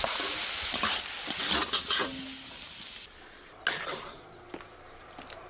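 Minced garlic and chili in soy sauce and oyster sauce sizzling in a hot wok while a metal spatula stirs and scrapes against the pan with sharp clicks. The sizzling stops abruptly about three seconds in, and a loud knock of the spatula follows as the sauce is scraped out.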